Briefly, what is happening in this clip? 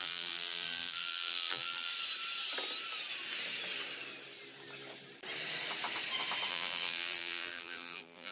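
Cordless drill driving screws to fix roof tiles, in three runs.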